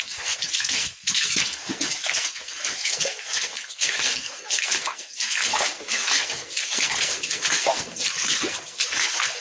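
Footsteps splashing and sloshing through shallow water on a mine passage floor, a steady run of wet steps.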